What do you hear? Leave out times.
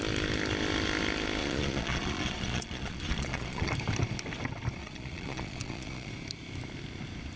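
Trail motorcycle engine heard from the rider's own bike, revving up and down in pitch as it rides along a dirt track.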